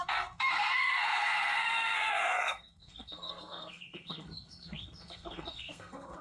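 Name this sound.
rooster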